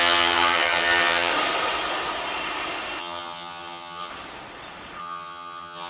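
A train passing out of sight, a steady rushing noise with faint high tones that fades gradually as it moves away.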